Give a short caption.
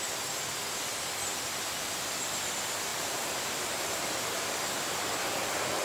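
Mountain stream rushing over rocks in a gorge.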